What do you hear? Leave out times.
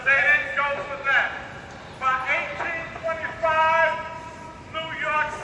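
A man speaking continuously in short phrases with brief pauses, over steady low background noise.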